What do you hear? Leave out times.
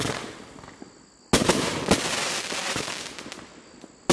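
Legend Fireworks LC5011 Raging Bull, an 18-shot consumer fireworks cake, firing flaming comet balls.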